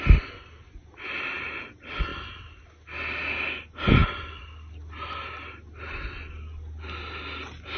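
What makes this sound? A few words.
breathing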